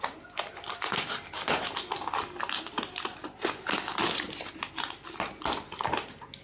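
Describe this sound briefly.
Scissors snipping along the edge of a plastic postal mailer bag while the bag crinkles in the hands: an irregular run of sharp snips and rustles.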